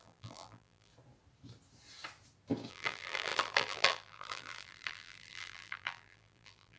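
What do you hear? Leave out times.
A sheet of A4 printer paper rustling and crinkling as it is folded by hand and the creases are pressed flat, in short scattered scrapes and taps.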